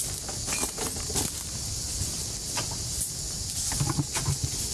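Steady hiss with scattered clicks and rustles of handling; about four and a half seconds in, a deep, low rumble from the sedated elephant begins and is the loudest sound.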